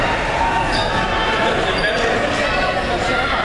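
Overlapping voices echoing in a gymnasium, with a basketball bouncing on a hardwood court.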